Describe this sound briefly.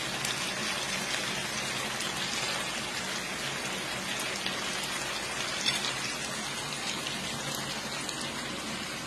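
Slices of pork belly sizzling in a grill pan, a steady hiss that eases slowly.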